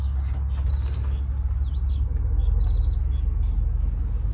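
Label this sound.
cat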